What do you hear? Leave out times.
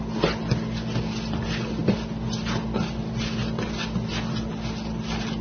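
Bread dough being kneaded by hand on a floured countertop.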